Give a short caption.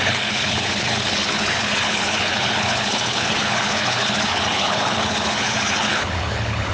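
Diesel-electric freight locomotives running, a steady engine drone under the dense rumble and hiss of the passing train.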